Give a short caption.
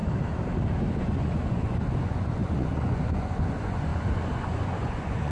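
Steady rumble of a car driving through city streets, with wind rushing over the phone's microphone.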